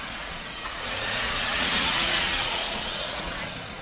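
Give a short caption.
City street traffic, with a vehicle passing close.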